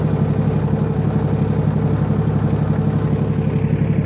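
A vehicle engine running steadily, a low rumble with a fast, even pulse.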